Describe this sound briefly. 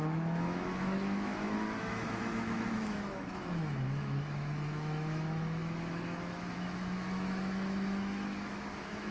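Kia Sportage 2.0-litre four-cylinder engine, running on E85, heard from inside the cabin under hard acceleration.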